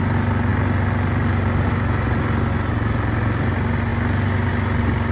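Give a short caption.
Off-road vehicle's engine running steadily as it drives along a back road, with rumbling road noise.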